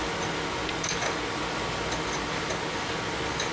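Light metal clicks and taps as a new nut is worked by hand onto the threads of a sink faucet valve body: one sharp click right at the start, then a few faint scattered ticks.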